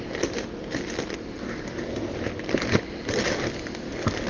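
Plastic zip-top bags crinkling and rustling as they are handled, with a few short sharp clicks.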